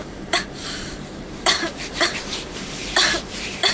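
A sick child coughing repeatedly: three pairs of short coughs.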